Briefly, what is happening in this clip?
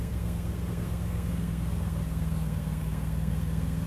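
Malibu wake boat's inboard engine running steadily at towing speed, about 12 mph.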